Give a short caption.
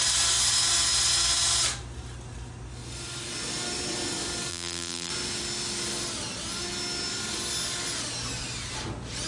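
A handheld power tool working on rusty baler sheet metal.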